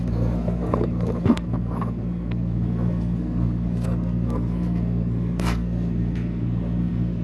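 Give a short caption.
A steady low mechanical hum with several fixed low tones, with scattered light knocks and scrapes on top.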